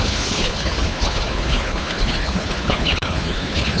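Steady outdoor background hiss with faint, short high chirps of birds, and a single brief click about three seconds in.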